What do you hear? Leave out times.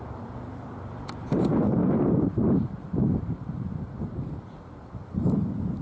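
Diesel freight locomotives G512 and VL360 running with a steady low engine drone.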